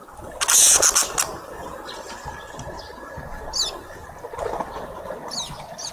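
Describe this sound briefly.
Small wild birds chirping and calling at a garden seed feeder.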